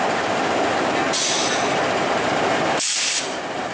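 Diesel engine of a KAI CC206 diesel-electric locomotive running steadily while the train stands, with two short hisses of air about a second and a half and three seconds in.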